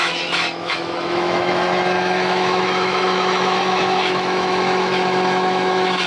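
A small forage chopper driven by an electric water-pump motor through a V-belt runs steadily with a humming drone while leafy green branches are fed in and shredded, a dense rattling crunch. There are a few sharp cracks in the first second as stems hit the blades.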